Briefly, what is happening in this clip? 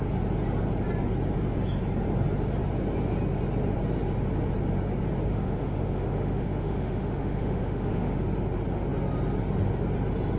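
Steady low rumble inside the passenger car of an electric intercity train running along the line.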